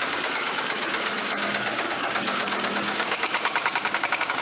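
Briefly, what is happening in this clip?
Small diesel engine of a concrete mixer running steadily, a rapid, even knocking beat from its firing, shortly after being started.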